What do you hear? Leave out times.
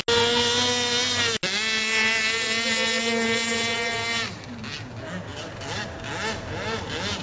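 Pro Boat Blackjack 55 RC speedboat's gasoline engine running at speed on the water.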